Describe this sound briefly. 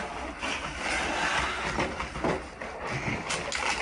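Pokémon trading cards and their printed packaging being handled on a table: an uneven crinkling rustle with many small sharp crackles and taps.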